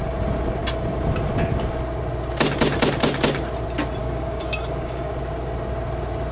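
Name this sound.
grenade launcher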